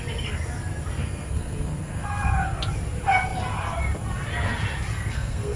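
Chickens clucking in the background, a few short calls between about one and a half and four and a half seconds in, over a low steady rumble.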